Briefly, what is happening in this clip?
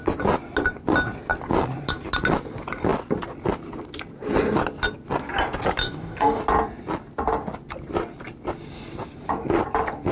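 Close-up eating sounds of seonji haejangguk.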